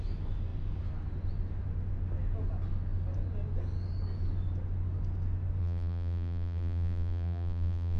koishikawa korakuen gardens, tokyo - shishi-odoshi
bamboo tube, water flow, still water